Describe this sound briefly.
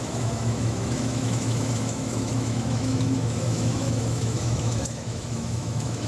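Crushed malt pouring from a bucket into the mash water, a steady rain-like hiss, over the steady hum of the brewing system's pump running.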